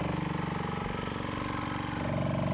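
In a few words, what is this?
drill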